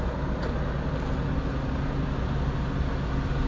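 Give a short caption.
Diesel engine of a 1994 Freightliner cabover semi truck idling steadily.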